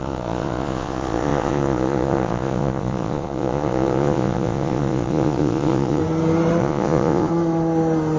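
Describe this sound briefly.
Motorcycle engine running as the bike filters through traffic, over a steady rush of road noise.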